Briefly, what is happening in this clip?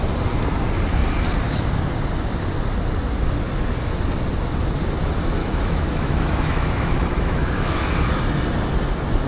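Riding a motorcycle through city traffic: steady, low rumbling engine, road and traffic noise.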